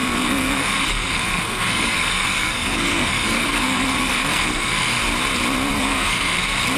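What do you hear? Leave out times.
Dirt bike engine running at race speed, its note rising and falling with the throttle, under heavy wind rush on a helmet camera.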